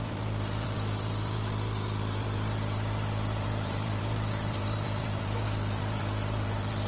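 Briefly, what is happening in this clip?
Farm tractor engine running steadily, one even low note, while the tractor pulls a disc harrow through the soil, heard from the driver's seat close to the upright exhaust stack.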